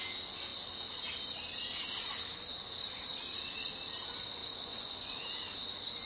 種瓜路, 埔里鎮桃米里 - Morning in the mountain
Early morning, Bird calls, Morning in the mountain
Zoom H2n MS+XY
Puli Township, Nantou County, Taiwan, 10 June